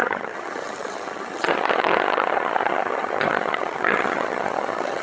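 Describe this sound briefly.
Aerial fireworks shells bursting in a run of sharp bangs at uneven intervals.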